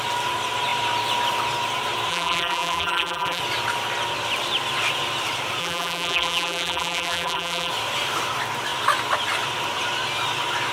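A dense flock of white chickens clucking and chirping all at once in a steady din of many overlapping short calls, with a faint steady tone under it.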